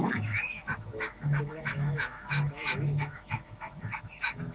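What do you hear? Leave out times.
A small dog growling in a low, broken rumble as it attacks a snake, with three louder snarls.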